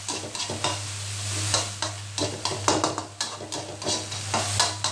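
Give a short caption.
Metal spatula scraping and knocking against a wok while a pounded chilli, garlic and shallot paste is stir-fried in sizzling oil.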